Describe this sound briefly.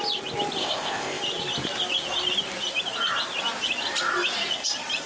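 Young chicks peeping without pause, a rapid stream of short high cheeps.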